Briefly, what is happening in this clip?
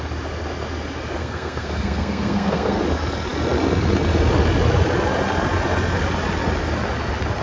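Rushing noise of ocean surf and wind buffeting a phone's microphone, with a quad's engine running underneath.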